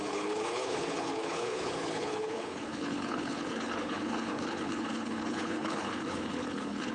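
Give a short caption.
Historic Formula 1 racing engines warming up in the pits. The first idles steadily with a few throttle blips.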